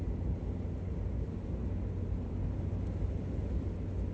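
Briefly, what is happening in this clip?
Steady low rumble of a car driving at road speed, heard from inside the cabin: tyre, road and engine noise.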